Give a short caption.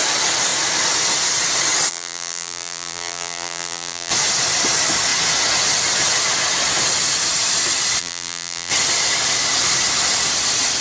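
Steam locomotive pulling away with its cylinder drain cocks open, giving a steady loud hiss of escaping steam.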